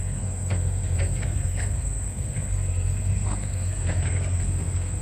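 Outdoor ambience of a steady, high-pitched insect drone, with a low steady hum beneath and a few faint scattered clicks.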